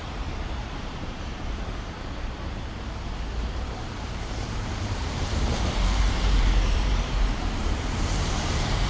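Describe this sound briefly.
City street traffic on rain-wet pavement: vehicles passing with tyre hiss and engine rumble over a steady wash of traffic noise.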